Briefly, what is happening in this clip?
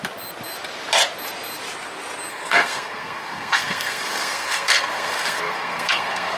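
Scattered sharp metallic clicks and clanks, about seven in all, as aluminium frame parts, screws and hand tools are handled and set down on the workbench.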